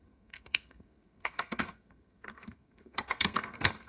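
Handling noise: four groups of quick small clicks and rustles, the last group the longest and loudest.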